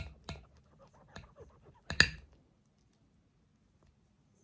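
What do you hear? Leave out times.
Knife and fork cutting through a bacon-wrapped minced-meat skewer on a plate: a run of soft crunches and scrapes.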